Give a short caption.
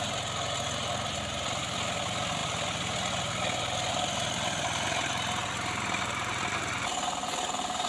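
Engine-driven saw running steadily.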